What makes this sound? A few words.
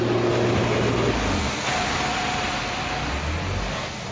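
carpet extractor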